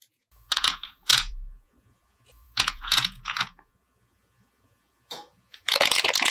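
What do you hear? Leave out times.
Candy wrappers being torn open and crinkled, in irregular bursts of rustling and crackling with sharp clicks and short pauses between.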